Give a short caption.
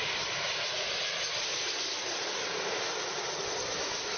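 Embraer E-190 jet airliner passing low overhead on final approach with its landing gear down, the noise of its two GE CF34 turbofans loud and steady throughout.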